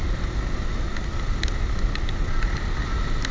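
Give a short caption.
A small-displacement motorcycle ridden in the rain: a steady low rumble of engine and wind on the microphone, with many scattered ticks of raindrops striking the camera.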